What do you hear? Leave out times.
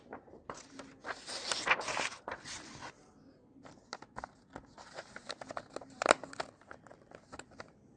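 Paper and masking tape being handled, crinkling and tearing in irregular bursts with sharp clicks, as the vent grille is covered over for priming.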